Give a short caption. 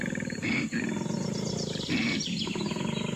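Koala bellowing.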